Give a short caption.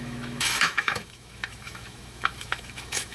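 Nescafé Dolce Gusto capsule coffee machine handled with clicks and knocks.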